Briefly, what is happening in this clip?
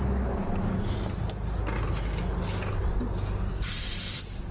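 Air-fed undercoating spray gun spraying Fluid Film rust-proofing oil in several bursts of loud hiss, with short pauses between trigger pulls.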